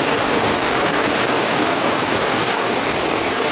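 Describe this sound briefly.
Heavy rain falling steadily, heard from under an umbrella: a dense, even hiss of drops on the umbrella and the surrounding leaves and grass.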